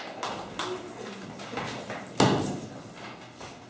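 Audience applause in a small theatre trailing off into a few scattered claps and knocks, with a single loud thump about two and a half seconds in.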